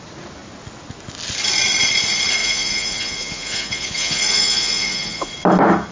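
Hundreds-and-thousands sprinkles poured from a small ceramic bowl: a bright, ringing hiss lasting about four seconds, then a single knock as the bowl is set down on the wooden table.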